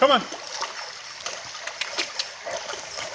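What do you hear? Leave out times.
Shallow river water running, with small irregular splashes from a bullmastiff wading in it.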